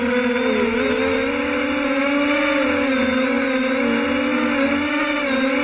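Multirotor drone's electric motors and propellers buzzing steadily and loudly, the pitch wavering up and down as the motors keep adjusting speed.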